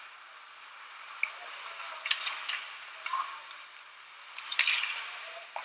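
Ice hockey play: skates hissing and scraping on the ice, with several sharp clacks and short scrapes of sticks, puck and skate stops. The loudest come about two seconds in and again just before five seconds.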